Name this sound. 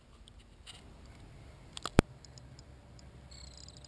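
wind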